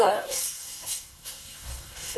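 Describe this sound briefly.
People laughing in several short bursts.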